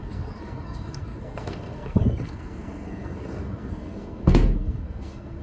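Handling noise from a phone being carried while walking, with a steady background rumble and a few thumps, the loudest about four seconds in.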